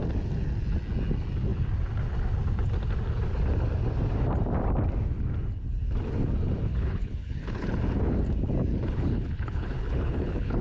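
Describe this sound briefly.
Wind rushing over an action camera's microphone, mixed with the steady rumble of a Commencal Supreme DH29 downhill bike's tyres rolling over dirt, gravel and a wooden boardwalk at speed. The noise is loud and heavy in the low end, with short dips now and then.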